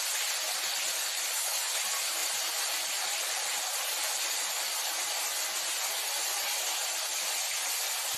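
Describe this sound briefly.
Loitta (Bombay duck) fish pieces frying in hot oil in an aluminium kadai.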